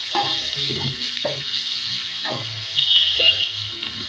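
Fried onions, whole spices and ginger-garlic paste sizzling in hot oil and ghee in a metal pot, stirred and scraped with a long spoon that knocks against the pot now and then. A brief high squeak about three seconds in.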